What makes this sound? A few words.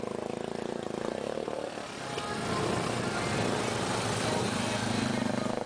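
ATV engine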